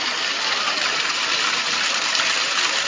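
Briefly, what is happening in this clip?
Small waterfall pouring from a stone wall into a pond, a steady rushing splash that grows a little louder.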